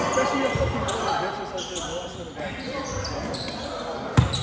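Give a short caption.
Indistinct chatter of players in a large gym hall, with occasional thuds of a ball bouncing on the hardwood floor.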